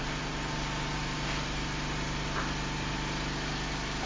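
Generator engine running steadily, a constant low hum.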